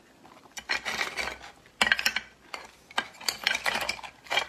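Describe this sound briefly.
Oyster shells clicking and scraping against each other and the plate as they are picked up, with close-up slurping and chewing as the oysters are eaten in louder bursts.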